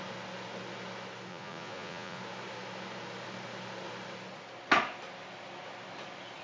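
Steady machine hum with one sharp knock about four and a half seconds in.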